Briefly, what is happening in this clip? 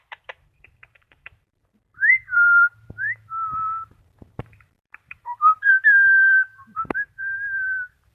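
Amazon parrot whistling a tune: a few soft clicks.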